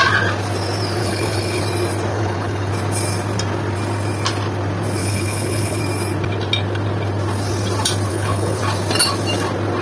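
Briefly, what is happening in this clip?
Drill press motor running with a steady low hum while small steel parts clink and rattle against each other and the metal table.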